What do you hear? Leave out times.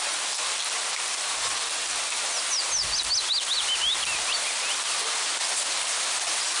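Steady rain falling, with a bird chirping over it.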